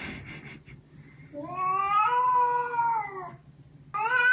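Domestic cat yowling in two long, drawn-out calls: the first rises and falls in pitch over about two seconds, and the second, louder one begins near the end. It is the tense yowl of a cat warning off a newly introduced cat.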